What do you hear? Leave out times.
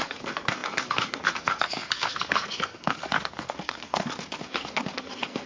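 Colombian Paso Fino horse's hooves striking paving and hard ground in quick, even succession as she is ridden at her gait.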